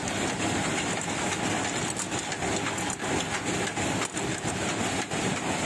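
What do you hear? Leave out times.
Sardar 32-patti oil expeller running: a steady, even mechanical din thick with rapid knocks and clatter.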